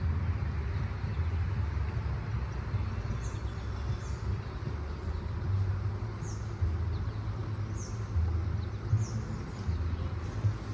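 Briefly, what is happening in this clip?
Honeybees buzzing around an opened hive, over a low fluctuating rumble.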